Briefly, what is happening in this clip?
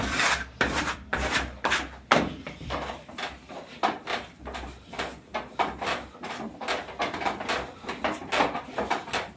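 Hands kneading a stiff sweet yeast dough for rosca bread on a work surface: irregular rubbing and pressing strokes with short pauses.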